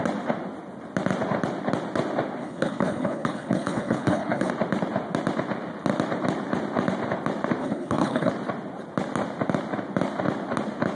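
Fireworks going off in quick, irregular succession: many sharp bangs and cracks with only brief lulls, from street-launched fireworks bursting low overhead.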